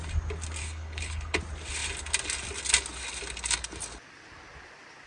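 Footsteps crunching on stony ground, irregular crackling steps over a steady low wind rumble on the microphone. About four seconds in, the sound drops to a faint, quiet background.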